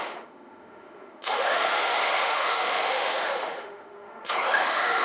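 Smittybuilt electric winch motor running twice, each time for about two and a half seconds, with a whine rising as it spins up at each start.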